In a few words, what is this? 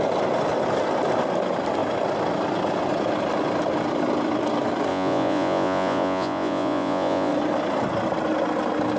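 truck engine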